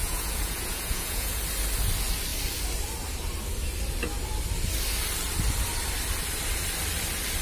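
Hot oil and onion-spice masala sizzling steadily in a frying pan as pieces of fried rohu fish are lifted out with a spatula to drain. A single light click sounds about four seconds in.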